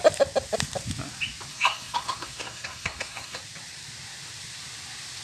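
Fighting rooster clucking in a quick run of short notes. It is loudest at the start and thins out after about three seconds.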